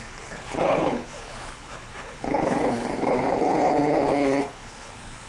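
French bulldog puppy play-growling in a tug-of-war over a toy: a short growl about half a second in, then a longer, steady growl of about two seconds.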